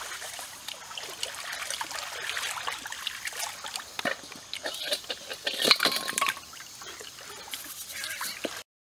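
Stream water trickling, with scattered short clicks and crackles that are loudest a little past the middle. The sound cuts off suddenly near the end.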